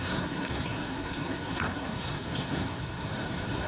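Naim CD3 CD player's transport spinning a disc held down by a heavy metal clamp puck, quiet apart from a faint steady hum and a few faint ticks. There is no rattle or knocking: with the heavier puck the disc is clamped firmly and no longer slips on the turntable.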